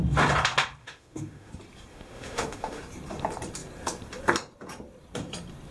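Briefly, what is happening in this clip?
Hands handling the metal parts of a silent, long-idle diesel generator: scattered clicks, knocks and rustles.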